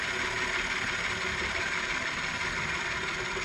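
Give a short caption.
Milling machine running with an end mill cutting the steady rest casting under power table feed: a steady, even machining sound that eases slightly as the cut goes on.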